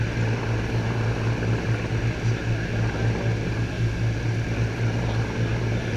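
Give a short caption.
Speedboat engine running steadily at speed, a low drone over a steady rushing noise.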